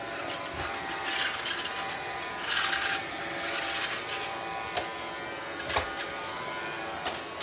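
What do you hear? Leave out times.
Dyson toy vacuum cleaner's small battery motor whirring as it is pushed across a rug.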